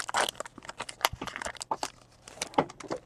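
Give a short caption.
A foil trading-card pack being torn open and its wrapper crinkled in the hands.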